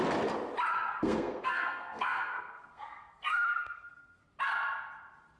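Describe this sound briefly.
Shetland sheepdog barking repeatedly, about eight short, shrill barks.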